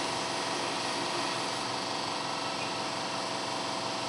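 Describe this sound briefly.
Glass-bead sandblasting cabinet blasting a metal casting.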